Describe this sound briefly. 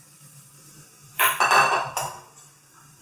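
Glass mixing bowl and plate handled on a granite countertop.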